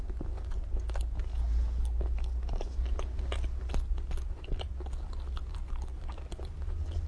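Close-miked biting and chewing of flaky molten-custard pastries, with many short crisp crackles from the flaky crust, over a low steady hum.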